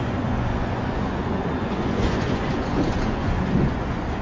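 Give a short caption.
City street traffic: a steady rush of passing cars, taxis and trucks, heard from a moving bicycle.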